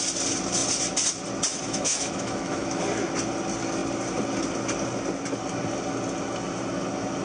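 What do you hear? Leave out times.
Steak and vegetables sizzling in a frying pan, with the clicks and scrapes of a spatula against the pan.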